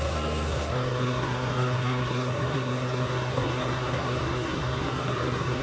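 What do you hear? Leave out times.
Steady mechanical hum of a paint-spraying rig running while a hose-fed spray gun coats a metal garbage container.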